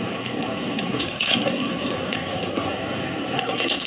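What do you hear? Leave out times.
Pruning shears cutting through a wooden popsicle stick.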